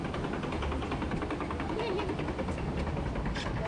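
River rapids ride raft moving along its channel: a steady low rumble with a fast, even rattle running through it, and riders' voices over it.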